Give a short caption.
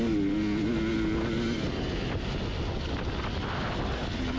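Two-stroke dirt bike engine at race throttle, revving up and dropping back again and again as the rider accelerates and slows for turns.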